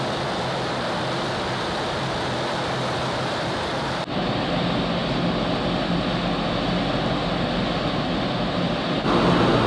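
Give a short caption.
Large car ferry's engines and funnel exhaust running with a steady low hum, mixed with wind and water noise on the open deck.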